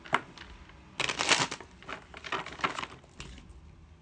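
A deck of tarot cards being shuffled by hand: a sharp click about a third of a second in, a dense burst of card rustling around a second and a half, then a few shorter card snaps.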